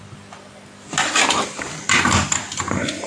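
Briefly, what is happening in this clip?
Hands handling the opened plastic casing of an electric bug-zapper racket and its small circuit board.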